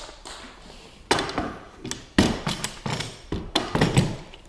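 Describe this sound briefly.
Handling noise from a kayak's fabric skin being worked during hand stitching: rustling and scraping of the fabric with a few taps and knocks.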